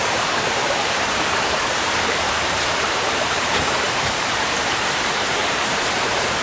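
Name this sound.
ambient noise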